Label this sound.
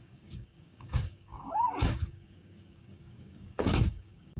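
kitten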